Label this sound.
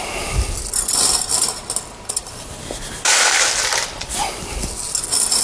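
column packing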